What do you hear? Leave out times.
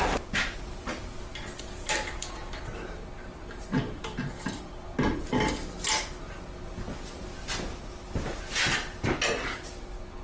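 Lifting chains and a shop engine hoist clinking and clanking as a Farmall MD cylinder head hangs from the hoist and is moved into place over the engine block.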